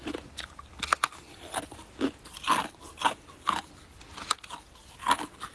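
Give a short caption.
Hard icicle ice being bitten and chewed.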